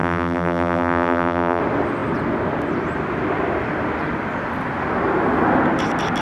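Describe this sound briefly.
Steady outdoor background noise like distant traffic.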